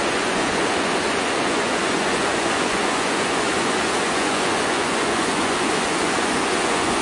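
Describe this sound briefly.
Whitewater rapids of a creek rushing loudly and steadily, a continuous churn of foaming water.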